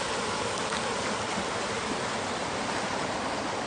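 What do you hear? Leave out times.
Steady rushing of a small rocky river.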